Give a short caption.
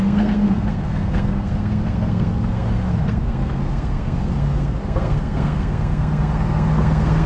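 Road traffic heard from a moving bicycle.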